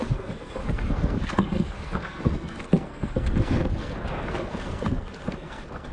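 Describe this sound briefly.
Kayak paddling: paddle blades dipping and splashing in the water in irregular strokes, with wind buffeting the microphone in a steady low rumble.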